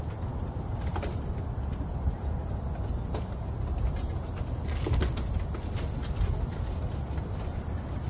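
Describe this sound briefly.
Steady high-pitched insect chorus, with a low rumble underneath and a few faint knocks as the loft's screen door is opened.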